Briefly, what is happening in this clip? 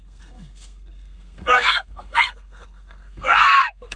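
Men's short startled shouts and cries inside a car.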